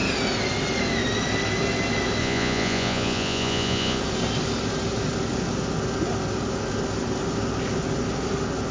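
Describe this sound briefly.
Insulation blowing machine running steadily, with insulation being blown through a hose into a house's wall cavities: a continuous mechanical drone with a held hum.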